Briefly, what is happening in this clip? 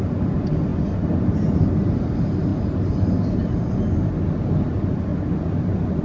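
Steady low road-and-engine rumble heard inside a car cabin at highway speed.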